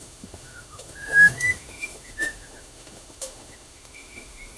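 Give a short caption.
A string of short, clear whistled notes, some sliding up or down in pitch.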